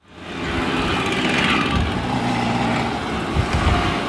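A column of vintage 50 cc two-stroke mopeds riding past close by, many small engines buzzing together, fading in at the start.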